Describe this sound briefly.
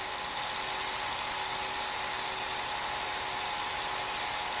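Movie projector running with a steady mechanical clatter and hum.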